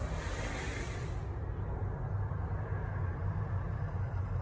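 Gas fireball of a mock volcano show roaring in a loud rushing hiss that cuts off about one and a half seconds in, over a steady deep rumble.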